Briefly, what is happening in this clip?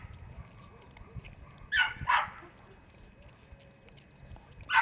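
Four-week-old Jagdterrier puppies giving short, high yips and squeaks while they jostle at a shared food bowl. Some come singly and some in quick runs of three to five.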